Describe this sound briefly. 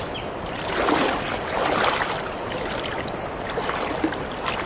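Shallow river water sloshing and swishing, over a steady rush of flowing water.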